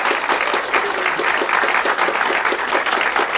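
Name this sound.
applause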